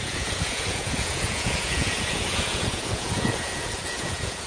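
Heavy rain falling in a steady hiss, with wind buffeting the microphone in low, uneven rumbles.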